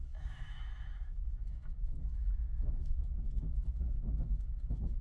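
Vehicle rolling slowly across a wooden plank bridge, heard from inside the cabin: irregular clunks and knocks of the tyres on the loose planks over a steady low engine and road rumble.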